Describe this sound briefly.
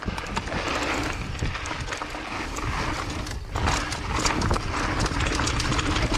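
Mountain bike riding fast down a dirt singletrack: tyres rolling over dirt and rocks, with constant rattling and clicking as the bike hits bumps, and wind rumbling on the microphone.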